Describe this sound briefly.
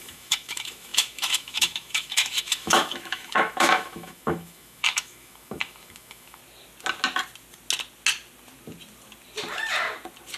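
Hard plastic toy pieces of a pirate ship toy clicking and clacking as they are handled and set down: an irregular run of short, sharp clicks and knocks.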